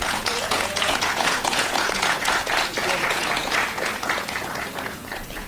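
Audience applauding after a speech, a dense patter of many hands clapping that eases off slightly near the end.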